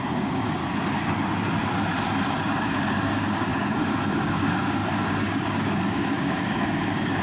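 FMWorld WD 102pro rice combine harvester running steadily while cutting rice: a constant engine drone with the noise of its working machinery.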